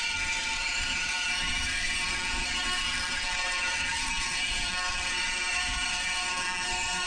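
Walk-behind power trowel's small gasoline engine running steadily as it is worked across a setting concrete slab: a constant buzzing drone.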